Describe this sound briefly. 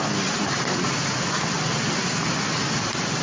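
Steady, high-pitched drone of insects.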